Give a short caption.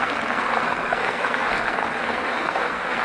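Small shallow stream flowing over stones, a steady, even babble of water.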